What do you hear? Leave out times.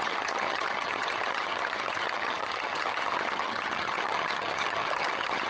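A large crowd applauding in a standing ovation: a dense, sustained clapping that eases off slightly over time.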